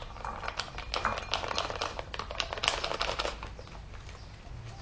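Foil pouch of wet cat food crinkling and crackling as it is squeezed out over a bowl: a quick run of small clicks and rustles that eases off after about three and a half seconds.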